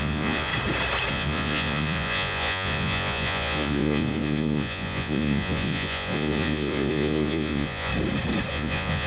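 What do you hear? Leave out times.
International Harvester 956 XL tractor's diesel engine running steadily as it pulls a 6.3 m Heva field roller, with a fluctuating low rumble over it.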